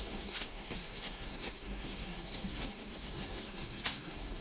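Crickets trilling steadily at a high pitch, faint in the background, with two faint clicks, about half a second in and near the end.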